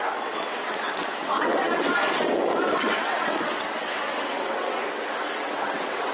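Busy street ambience with the voices of passersby. A louder voice or burst of voices stands out from about one and a half to three seconds in.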